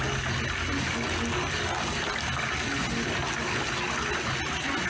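Sauce boiling in a pan: a steady bubbling hiss.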